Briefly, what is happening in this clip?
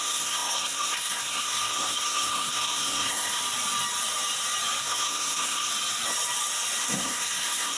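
Sawmill band saw running and cutting through small sengon logs: a loud, steady whine and hiss of the blade, with no let-up as the wood is pushed through.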